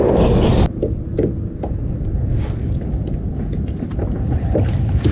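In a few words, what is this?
kayak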